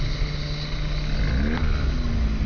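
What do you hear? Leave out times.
Outboard motor of a rigid inflatable boat running under way.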